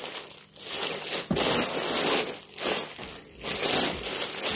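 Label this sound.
plastic bag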